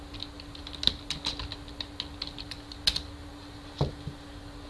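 Typing on a computer keyboard: a quick run of keystrokes for about three seconds, then a single louder knock about four seconds in.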